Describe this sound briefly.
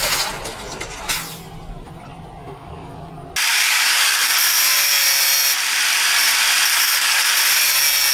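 Angle grinder with a thin abrasive cutting disc cutting into galvanized steel pipe.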